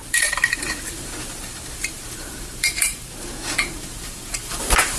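Light clicks and taps of a hex key and a laptop stand being handled while a divider's slot screw is adjusted. There are a handful of short ticks, one near the start with a brief ringing tone, and a louder knock near the end.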